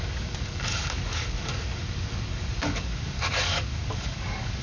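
Polystyrene foam sheet being handled on a hot-wire cutter's plywood table: a few faint rustles and scrapes and one sharp tap just before three seconds in, over a low steady hum.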